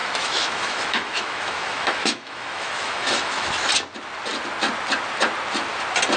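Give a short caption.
Scattered clicks, taps and knocks of a screwdriver and small parts being worked on a bare steel car door shell, over a steady hiss.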